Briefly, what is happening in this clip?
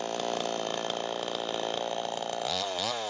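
New West 588 two-stroke chainsaw cutting into the base of a teak trunk, its engine pitch rising and falling under the load of the cut.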